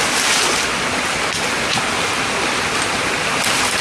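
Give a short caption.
Dry sticks knocking and snapping as a small wood fire is built up and fed, with sharp clicks and cracks scattered throughout over a steady hiss.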